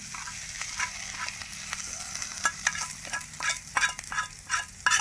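Cooking oil sizzling in a pan while a metal utensil stirs, scraping and clinking against the pan with many short sharp taps.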